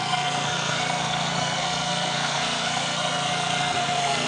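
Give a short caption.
The small engine of a Kummucit KM840/14 walk-behind meadow mower runs steadily under load while it mows tall grass.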